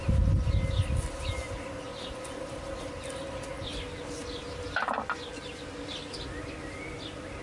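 Outdoor garden ambience: a steady buzzing hum of insects, with small birds chirping over it in short falling chirps. There are low rumbling thumps about half a second in and a brief scrape about five seconds in.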